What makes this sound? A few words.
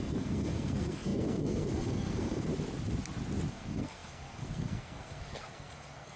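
wind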